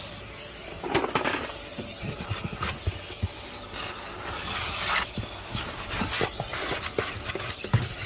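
Canister vacuum cleaner running with a steady hum, its nozzle scraping and knocking over a ribbed car floor mat in the footwell.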